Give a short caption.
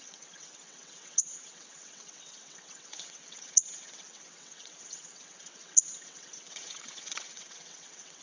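Water trickling into a shallow bird pond.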